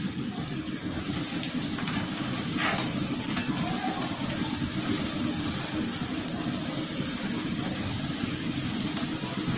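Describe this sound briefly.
Oil sizzling steadily in a frying pan as pumpkin chops shallow-fry, with a few light clicks of a metal spatula as the patties are turned.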